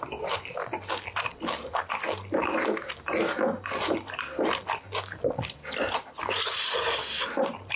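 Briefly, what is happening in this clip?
A man chewing and crunching mouthfuls of fresh napa-cabbage kimchi and boiled pork close to the microphone: rapid, wet crunches and mouth clicks throughout.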